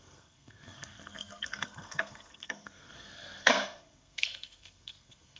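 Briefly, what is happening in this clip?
Rum and cola being poured into a glass, in two long pours.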